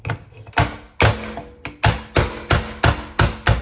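Metal meat-tenderizer mallet striking Dungeness crab legs on a wooden cutting board, cracking the shells. A series of sharp knocks, about a dozen, coming faster in the second half at roughly three a second.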